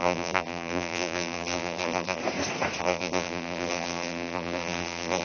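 Whisk beating pancake batter in a stainless steel bowl: a steady run of quick clicks and scraping of the whisk against the metal bowl, with the wet slap of the batter.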